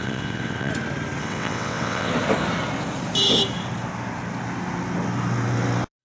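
Street traffic noise with one short vehicle horn beep about three seconds in; the sound stops abruptly near the end.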